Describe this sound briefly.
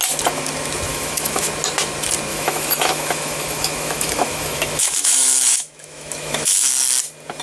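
Metal clinking and clatter of bolts, nuts and hand tools on steel spindle brackets.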